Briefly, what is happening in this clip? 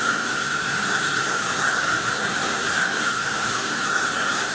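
Steady wind rush on the microphone of a sport motorcycle riding at highway speed, with no distinct engine note standing out.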